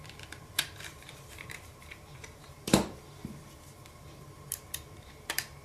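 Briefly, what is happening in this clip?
Small screws being turned with a screwdriver in the side of a metal laptop hard-drive caddy while an SSD is fitted into it: scattered light metal clicks and scrapes.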